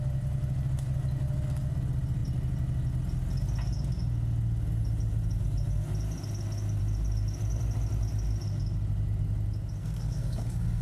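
A lifted off-road 4x4's engine running low and steady as the truck crawls slowly over rough ground. A thin, high squeal comes and goes from about two seconds in until near the end.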